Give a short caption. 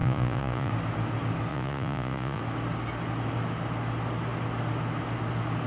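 Steady drone of diesel machinery running at a slipway, an even noise with a constant low hum and no change in speed.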